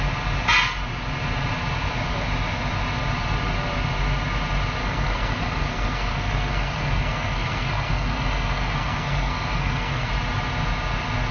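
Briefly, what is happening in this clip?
Steady loud running of a restaurant kitchen's wok burner and extraction fans, with a constant hum.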